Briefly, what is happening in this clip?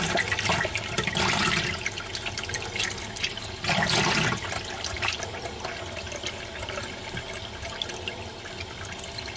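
Kitchen faucet running a thin stream of water into a bowl of tripe in a stainless steel sink: a steady, soft splashing, left running while the water heats up for rinsing.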